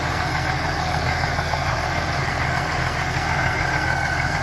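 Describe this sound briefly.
Deutz-Fahr AgroStar 6.31 turbocharged tractor engine idling steadily.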